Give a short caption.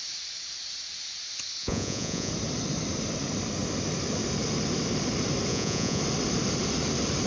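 Backpacking canister gas stove.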